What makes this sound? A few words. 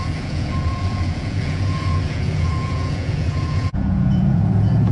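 reversing alarm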